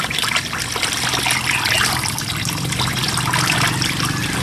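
Water pouring from a plastic jug through a small aquarium fish net and splashing onto wet wooden boards, growing a little louder: live daphnia being strained out of the water they were caught in.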